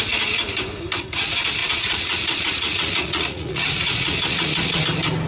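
Honda CB Shine 125's single-cylinder four-stroke engine being cranked on its electric starter, a rapid even clatter with a couple of short breaks, without catching. It is a cold morning start without choke that won't fire.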